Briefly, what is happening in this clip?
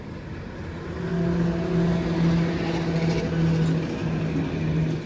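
Vintage electric tram with a trailer passing close by: a steady hum from its drive over the rumble of wheels on the rails.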